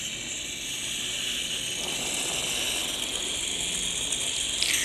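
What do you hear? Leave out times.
Running water hissing and splashing steadily as it is poured over a body being washed.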